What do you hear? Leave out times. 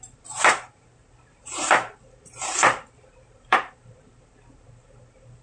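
A kitchen knife slicing an onion on a plastic cutting board: about six separate, unhurried cuts at uneven intervals, with a longer pause before the last one.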